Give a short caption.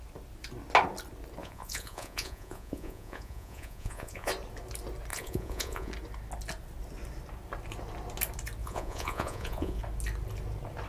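Close-miked eating of chicken curry and rice by hand: wet chewing and mouth sounds, with fingers working rice and gravy on a steel plate. Sharp clicks are scattered throughout.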